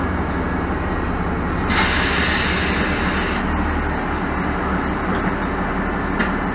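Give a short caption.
Inside a 2017 Nova Bus LFS diesel transit bus.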